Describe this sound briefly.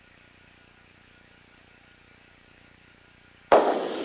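Steady faint hiss and hum of an aircraft intercom and radio audio feed.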